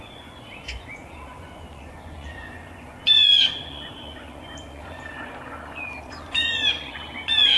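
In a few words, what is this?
turkey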